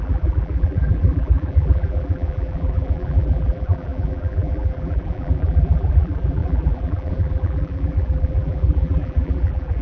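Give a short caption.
A standing Amtrak Superliner passenger train idling: a steady low rumble with a faint hum over it.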